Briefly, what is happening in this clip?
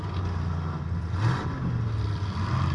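Demolition derby car's engine revving up and falling back again and again, heard from inside its stripped cabin.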